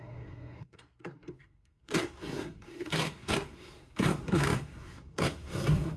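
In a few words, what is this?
cordless drill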